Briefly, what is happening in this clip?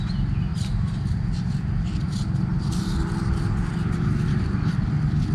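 Light clicks and taps of hands handling a small RC helicopter's plastic rotor blades and rotor head, over a steady low rumble.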